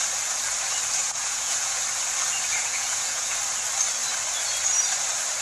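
Steady rainfall sound, an even hiss with a couple of faint short chirps about three and a half and four and a half seconds in.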